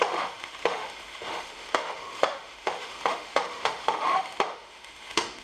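Metal spoon scraping and knocking irregularly against a Teflon-coated frying pan as it pushes fried rice aside into a well, with the rice frying in the pan.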